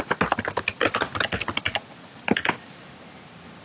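Computer keyboard being typed on: a quick run of light keystrokes for about two seconds, then a couple more keystrokes about two and a half seconds in.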